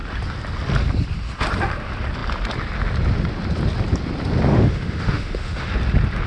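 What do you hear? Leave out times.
Mountain bike riding down dirt singletrack, recorded on a camera mounted on the bike or rider: wind buffeting the microphone over a steady rumble of tyres on dirt, with frequent knocks and rattles from bumps.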